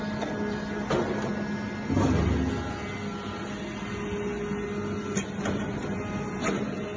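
Hydraulic metal-chip briquetting press and its hydraulic power unit running: a steady machine hum with a low tone, sharp clicks at uneven intervals, and a louder low surge about two seconds in.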